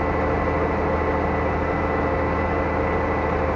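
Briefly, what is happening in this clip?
Zetor 12145 tractor's six-cylinder diesel engine running steadily under load while dragging a field leveller, heard inside the cab. It is a deep, even drone with a thin, steady whine above it.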